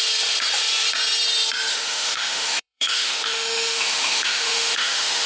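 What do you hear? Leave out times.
A mallet striking a chisel driven into a wooden log.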